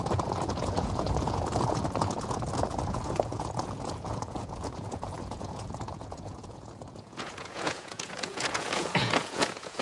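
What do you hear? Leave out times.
Hoofbeats of Icelandic horses being ridden over rough, stony ground, a steady run of rapid clopping.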